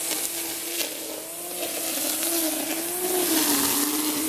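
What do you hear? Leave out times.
Small two-stroke engine of a brush cutter (grass trimmer) running, its pitch wavering up and down as the throttle is worked, over a steady high hiss.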